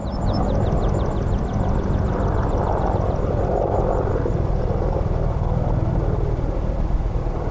Otterburn Artillery Range - 2 helicopters
While recording mortar fire, 2 helicopters began to circle above me, monitoring distance and activity near active, red flag (live fire) areas.